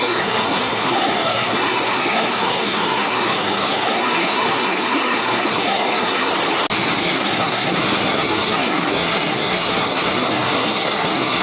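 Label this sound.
rushing water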